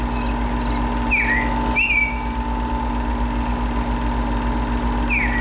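A two-part whistled call, a quick falling note followed a moment later by a rising note that levels off, heard twice about four seconds apart. A steady low hum runs underneath.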